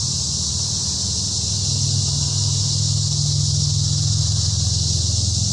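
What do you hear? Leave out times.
Steady high-pitched chorus of crickets and other insects at dusk.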